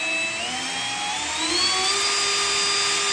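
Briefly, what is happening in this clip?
Bosch GSR 120-LI cordless drill/driver running free with no load. Its motor whine rises in steps as the variable-speed trigger is squeezed harder.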